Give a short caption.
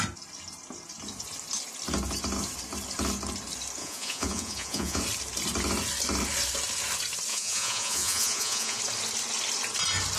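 Beef burger patty sizzling as it fries in oil in a stainless steel pot, with several sharp metal knocks against the pot.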